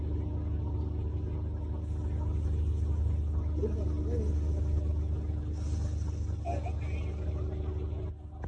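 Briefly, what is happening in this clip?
A boat's engine running steadily: a deep rumble with a steady hum above it, over wind and water noise.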